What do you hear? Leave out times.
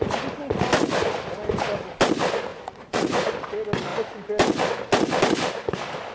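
Rifle fired rapidly at targets.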